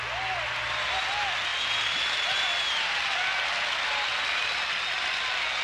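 Audience applauding and cheering, with scattered shouted voices over the steady clapping.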